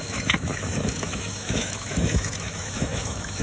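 Numatic Henry 200 vacuum cleaner running steadily, its metal wand sucking at a mound of loose soil and leaves, with bits of soil and grit crackling up the tube.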